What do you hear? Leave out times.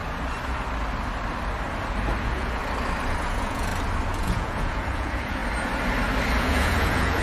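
Busy street traffic at an intersection: a steady low rumble of engines and tyres, with cars passing close by in swells.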